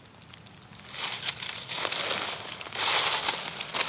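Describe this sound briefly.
A cat eating wet tuna from a bowl close to the microphone: wet chewing, smacking and lapping.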